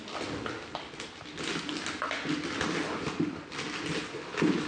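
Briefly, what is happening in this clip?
Wrapping paper and a cardboard gift box rustling and crinkling as a child unwraps a present, with a few sharper crackles and knocks.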